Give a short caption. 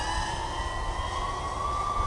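FPV quadcopter's motors and propellers spinning up for takeoff.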